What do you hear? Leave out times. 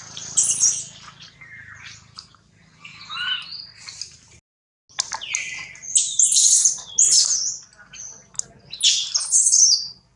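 Short, high-pitched chirping and squeaking calls in clusters, some sliding down in pitch, with short gaps between them.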